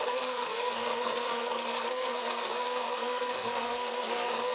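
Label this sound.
blender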